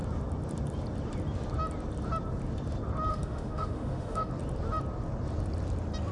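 Geese honking: about six short calls in quick pairs, over a steady low rumble of background noise.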